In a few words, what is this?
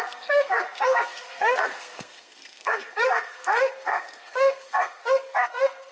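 dog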